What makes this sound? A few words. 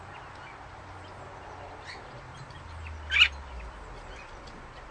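budgerigar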